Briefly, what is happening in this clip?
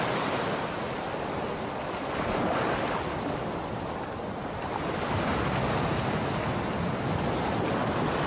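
Sea surf.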